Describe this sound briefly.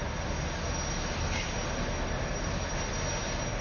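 A jetfoil's gas turbines running as the boat moves slowly across the harbour: a steady high whine over a broad, even rush.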